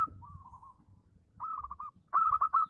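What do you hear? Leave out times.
Local zebra dove (perkutut) cooing in full voice.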